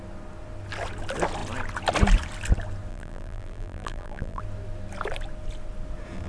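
Small fishing boat on the river with a motor humming steadily, while short splashes and knocks come and go, the loudest a low thump about two seconds in.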